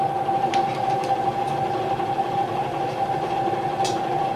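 A Bedini pulse motor's three-pound magnet rotor spinning steadily, driven by a pulsed coil: a continuous mechanical hum with a steady high whine, and a few faint clicks.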